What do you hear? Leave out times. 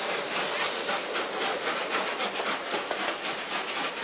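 Steam locomotive 520, a South Australian Railways 4-8-4, working hard alongside at close range: a rapid, steady beat of exhaust chuffs over loud hissing steam and the clatter of carriage wheels on the rails.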